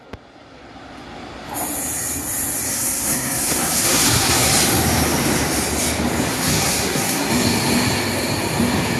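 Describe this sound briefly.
Enterprise inter-city train running through a station.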